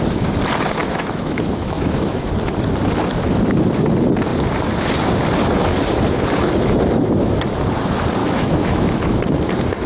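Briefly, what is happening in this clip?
Wind rushing over the microphone of a camera carried by a skier going downhill fast, mixed with the hiss and scrape of skis carving on packed snow, swelling and easing with the turns.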